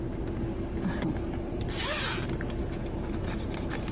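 Hands handling a fabric sun-visor organizer while working a small flashlight into one of its pockets: a few light clicks, then a short rasp of fabric or zipper about two seconds in. A steady low hum runs underneath.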